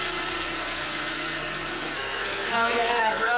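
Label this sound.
car engine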